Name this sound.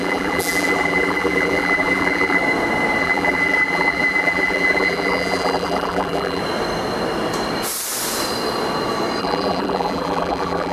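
subway train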